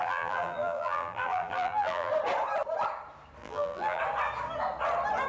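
Many dogs barking and yipping at once, with a short lull a little past halfway.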